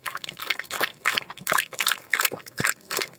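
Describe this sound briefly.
A pug lapping water with its tongue.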